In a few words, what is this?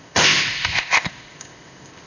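rifle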